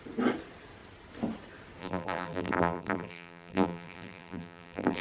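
Hard objects knocked and set down, most likely crystal specimens being put down and picked up: a series of separate knocks and clunks, the loudest about three seconds in.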